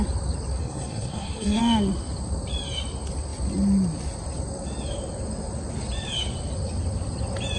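Garden ambience: insects keep up a steady high-pitched trill while a bird gives short down-slurred chirps about every second and a half. A sharp click comes near the end.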